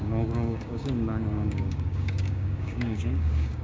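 A few sharp metallic clicks and taps of a hand tool on a car engine's throttle body as it is fitted, over a steady low hum.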